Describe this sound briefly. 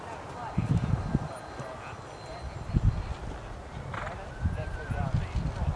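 Dull hoofbeats of a horse trotting on turf.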